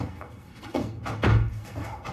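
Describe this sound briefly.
Handling noise at a desk: a few light knocks and rustles.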